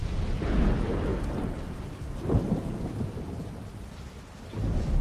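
Heavy rain pouring down with rolling thunder: deep rumbles swell and fade, with a sharp thunderclap about two seconds in and another low rumble near the end.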